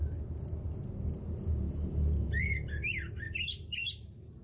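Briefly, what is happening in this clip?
Orange-headed thrush singing.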